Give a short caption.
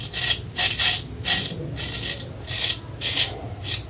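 Straight razor scraping through lathered stubble in many short, faint strokes at an irregular pace.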